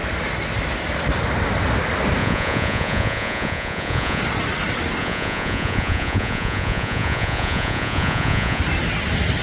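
Small waves breaking and washing over a sandy shore, with a steady wind rumble on the microphone and two brief knocks, about one and six seconds in.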